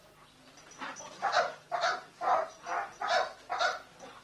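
A dog barking about six times in quick succession, roughly two barks a second, starting about one and a half seconds in.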